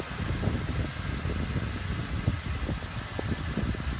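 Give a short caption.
CAT TH414C telehandler's diesel engine running, a steady low rumble.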